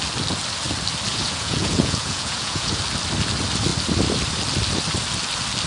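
Steady rain falling on gravel desert ground, rocks and puddles: an even hiss of drops, with uneven low rumbling underneath.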